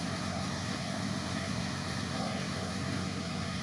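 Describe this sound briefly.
Off-road vehicle engine idling steadily at low revs, with no revving.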